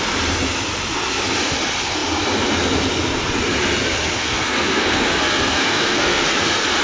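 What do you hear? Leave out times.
Container freight train hauled by an electric locomotive passing close by on the near track.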